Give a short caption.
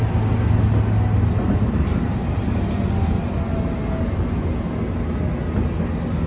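Tokyu 5000 series electric train heard from inside the car: steady running noise and rumble of the wheels on the rails, with the traction motor and inverter whine gliding down in pitch as the train slows.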